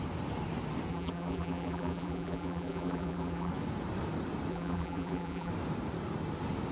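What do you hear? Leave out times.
Light plane's piston engine and propeller running steadily, heard from inside the cockpit.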